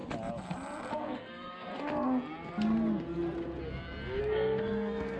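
Cattle and calves mooing and bawling, a string of separate calls from several animals, with one long call about four and a half seconds in.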